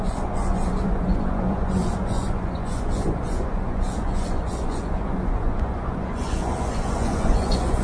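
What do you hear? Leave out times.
Aerosol spray-paint can hissing in many short bursts.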